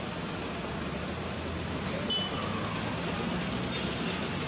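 Steady rumble of a turboprop airliner's engines running across the airfield, with a couple of brief high chirps over it.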